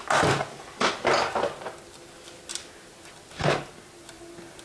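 Plastic knocks and clatters as the Thermomix Varoma steaming attachment is handled and set in place. Several sharp knocks come in the first second and a half, and one more a little after three and a half seconds in.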